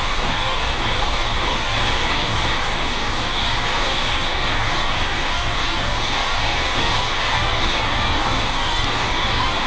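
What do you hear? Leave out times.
Robinson R22 helicopter's piston engine and rotor running steadily in level cruise flight, heard inside the cabin: a loud, even drone with a fast low flutter and a constant hiss.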